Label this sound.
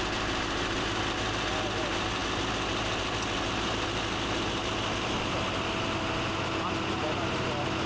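car engine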